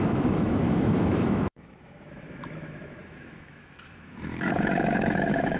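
Wind rumbling on the microphone cuts off suddenly about two seconds in. From about four and a half seconds, a large wild animal gives a loud, rough, pulsing roar.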